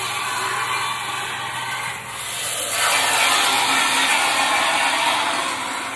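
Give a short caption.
Water jet from a Proffix 12 V DC portable pressure washer spraying onto wet concrete and a car's wheel and wheel arch, a steady hiss of spray.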